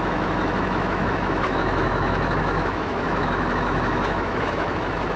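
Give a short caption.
Scania R500's V8 diesel engine running steadily, driving the hydraulics of the truck-mounted loader crane as it lifts a load.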